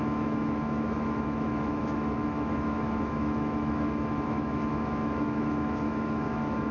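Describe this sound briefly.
Steady drone of an Airbus A321-211's twin CFM56-5B turbofan engines and airflow, heard inside the cabin beside the wing.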